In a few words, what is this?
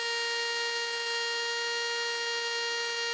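rotary tool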